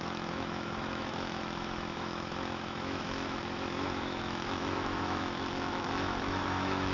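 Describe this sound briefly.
OS-91 four-stroke glow engine with a 14-inch propeller on a large control-line model airplane, held on the ground and running at a steady low speed ahead of launch.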